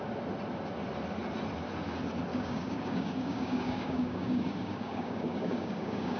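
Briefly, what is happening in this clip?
A ZSSK class 240 electric locomotive and its coaches running past close by: a steady loud rumble of wheels on rail.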